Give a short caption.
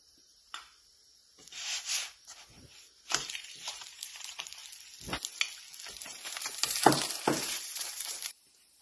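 Metal spatula and hands working a filled flatbread on a flat iron griddle (tava): scattered knocks and taps.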